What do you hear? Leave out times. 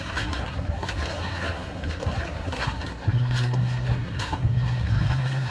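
Water sloshing, trickling and splashing in an aluminium basin as bunches of edible amaranth leaves are swished and lifted out by hand to be rinsed.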